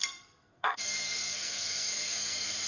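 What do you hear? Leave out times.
Quick metallic clicking and clinking as a hydraulic bench press is worked to press bushes into a motorcycle gearbox output gear.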